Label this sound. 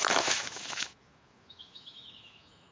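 paper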